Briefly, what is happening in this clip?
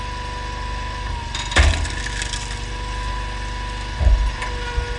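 Honda GX690 V-twin engine running steadily on a homemade hydraulic log splitter, with a steady whine that shifts a little in pitch.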